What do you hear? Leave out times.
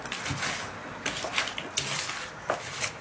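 A hand squishing and turning chunks of meat in marinade inside a plastic bucket, giving irregular small squelches and clicks.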